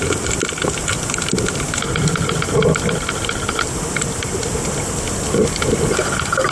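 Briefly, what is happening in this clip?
Underwater sound picked up by a camera on a shallow rocky reef: a steady watery hiss full of dense, sharp crackling clicks.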